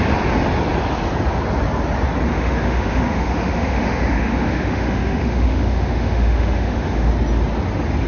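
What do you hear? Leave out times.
Road traffic noise: a steady low rumble of motor vehicles, swelling and easing as they pass.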